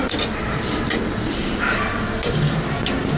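Metal spatula tapping and scraping against a steel kadai while stirring whole spices frying in oil: a few sharp, irregular clicks, the loudest near the end.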